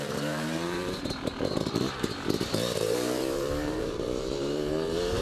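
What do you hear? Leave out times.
Two-stroke Yamaha dirt bike engine revving hard as it is ridden: the pitch climbs and drops again and again with the throttle and gear changes.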